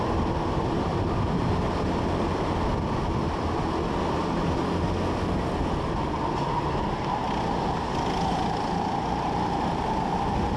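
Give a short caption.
Onboard sound of an indoor racing go-kart at speed: a steady motor whine that dips and climbs again with speed through the corners, over a rough low rumble.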